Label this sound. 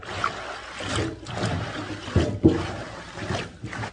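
water splashing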